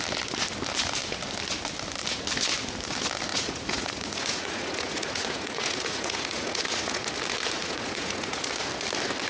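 Dry grass and brush burning: dense crackling, many small sharp snaps over a steady hissing rush.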